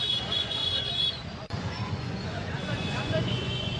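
Street crowd voices over motorcycle and auto-rickshaw traffic. A shrill high tone is held for about the first second. After a brief break it gives way to a steady traffic rumble.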